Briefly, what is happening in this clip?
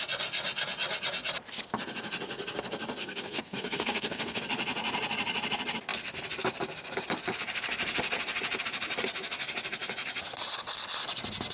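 Stiff brush scrubbing the rusty metal body shell of a 1:18 scale model car.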